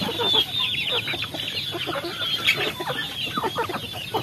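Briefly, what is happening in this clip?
A flock of young chickens clucking while feeding on grain, with a steady stream of short high-pitched calls.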